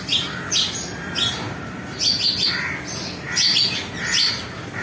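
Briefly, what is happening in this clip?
Songbirds chirping: many short, high chirps and quick little calls that come again and again at irregular intervals, over a faint steady background.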